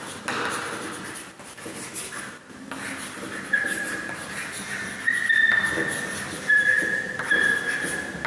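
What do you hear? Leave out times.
Chalk writing on a chalkboard: scratchy strokes.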